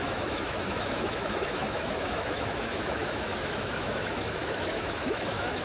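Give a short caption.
Shallow mountain stream running steadily over a pebble and gravel bed, a constant rush of flowing water.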